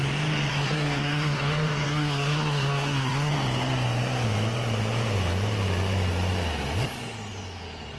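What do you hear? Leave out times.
Super farm pulling tractor's turbocharged diesel engine at full throttle under heavy load during a pull.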